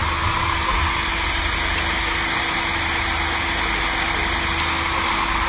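Distant construction machinery running steadily, a constant low engine hum, with wind rumbling on the microphone.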